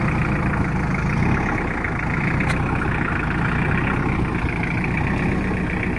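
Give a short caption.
Tractor engine running steadily.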